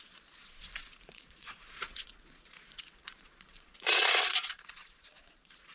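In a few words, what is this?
metal pot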